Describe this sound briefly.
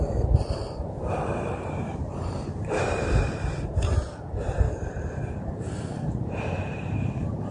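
Wind rumbling on a phone's microphone, with scattered rustles and small knocks.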